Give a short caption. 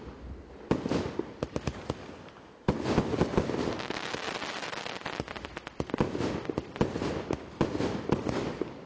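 Maxsem Red Wave GP513 consumer fireworks cake firing shot after shot.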